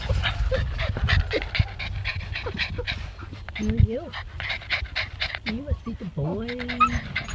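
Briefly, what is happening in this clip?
Labrador retriever puppies panting quickly.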